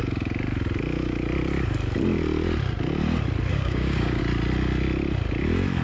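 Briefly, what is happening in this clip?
Yamaha dirt bike engine being ridden on a trail, revving up and down again and again as the throttle is opened and closed, heard close from the rider's position.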